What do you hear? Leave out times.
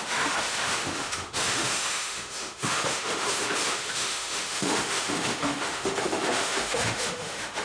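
Bull terrier tearing and nosing through brown paper and a cardboard gift box, a continuous crinkling, rustling and scraping of paper and cardboard.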